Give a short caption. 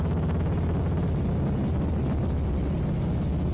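A motorcycle engine running steadily while the bike rides along, picked up loud and close by a microphone mounted on the bike itself.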